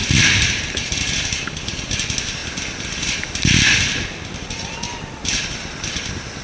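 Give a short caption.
Low-noise firework fountain hissing and crackling as it sprays sparks, with comets from a roman candle barrage firing over it.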